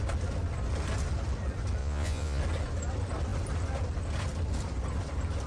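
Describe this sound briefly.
Mercedes-Benz OH 1521 bus driving, a loud, steady low diesel rumble mixed with road and body noise.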